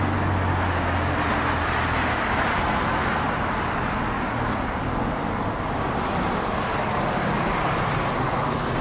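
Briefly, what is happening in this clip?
Road traffic on a wide multi-lane street.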